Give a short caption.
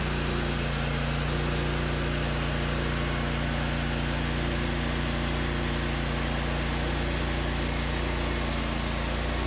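Wood-Mizer portable band sawmill running, its engine and band blade going steadily while it saws boards from cants.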